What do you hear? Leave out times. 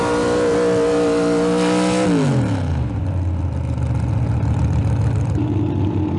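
Pulling truck's engine at high revs dragging a weight sled down the track.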